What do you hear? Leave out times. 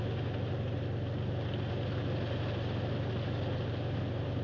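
A Ford Mustang's engine running steadily, heard from inside the cabin as an even low drone.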